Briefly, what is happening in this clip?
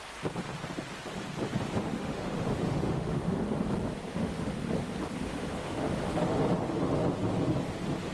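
Thunderstorm: heavy rain pouring with rolling thunder. It makes a dense, steady rush over a deep rumble that swells and eases several times.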